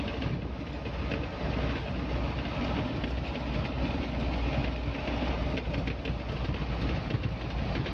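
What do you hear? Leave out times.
Steady running noise of a vehicle heard from inside its cab while driving: a constant low engine and road rumble with scattered light rattles.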